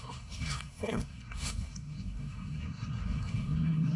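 Young macaque eating ripe mango: small wet bites and chewing with short crackles, likely its feet and hands shifting on dry leaves. About a second in, a short falling voice cuts in, heard as a "hey" with a laugh.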